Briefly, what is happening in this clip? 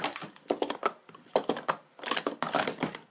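Speed Stacks Pro Series 2 plastic sport-stacking cups being stacked up and down at speed: quick runs of light plastic clacks as the cups are slid together and set down on the mat, in bursts with short pauses between.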